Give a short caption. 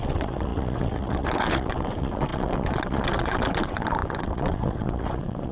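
Wind buffeting the microphone over the rumble of mountain bike tyres on a dirt trail at speed, with frequent sharp knocks and rattles from the bike over bumps.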